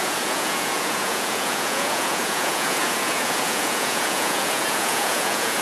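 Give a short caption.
Shallow, fast stream rushing and splashing over boulders and small cascades: a steady, full rush of water.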